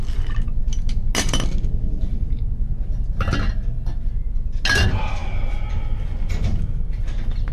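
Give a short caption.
Metal hand tools clinking and knocking against the metal parts of a Hecht 746 petrol tiller as it is taken apart: scattered sharp knocks.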